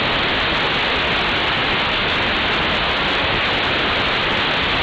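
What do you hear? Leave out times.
Steady, loud wind rush over the microphone of an action camera riding on a Honda Fireblade motorcycle at motorway speed.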